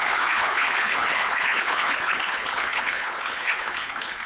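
Audience applauding, a dense even clapping that begins to thin out near the end.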